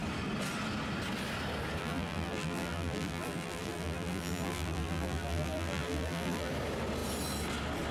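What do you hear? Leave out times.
Pakistan Railways passenger coaches of the Khyber Mail Express rolling past close by: a steady, loud rumble of steel wheels on the rails, with occasional clicks over the rail joints.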